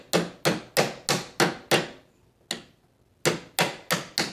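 Light metal-on-metal hammer taps, about three a second, driving the worm gear bearing along the tiller's tine drive shaft to seat it in the transmission housing. The taps pause briefly a little past halfway, then resume and come slightly quicker near the end.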